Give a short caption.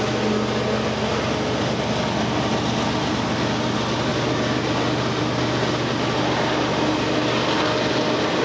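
Intermodal freight train's well cars loaded with trailers and containers rolling past at speed, a steady rumble of steel wheels on the rails.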